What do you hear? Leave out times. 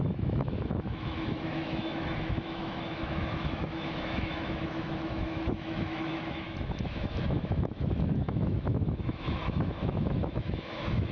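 Boeing 787-8 jet engines running at taxi power as the airliner taxis toward the microphone, with a steady tone that comes and goes. Strong wind buffets the microphone throughout.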